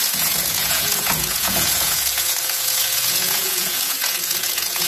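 Egg fried rice sizzling in a nonstick kadai while a wooden spatula stirs and turns it, with small scrapes and taps of the spatula against the pan.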